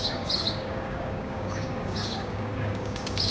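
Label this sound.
bird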